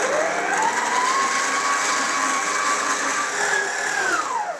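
FIRST planetary stand mixer's motor kneading sausage mince with a dough hook. Its whine rises as it spins up and holds steady, steps higher after about three and a half seconds, then winds down near the end as it is switched off.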